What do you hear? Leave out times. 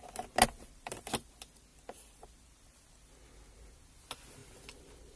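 Sharp clicks and knocks of hand-handled plastic parts and a small OBD2 adapter in a car's interior.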